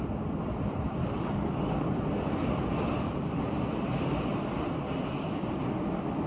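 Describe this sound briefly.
MBTA Red Line subway train heard from inside the car, running through the tunnel: a steady, loud rumble of wheels on rails and motors.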